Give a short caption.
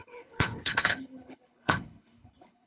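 Hand hammer striking a small steel chisel held on a thin sickle blade resting on an anvil, with the blade being worked cold.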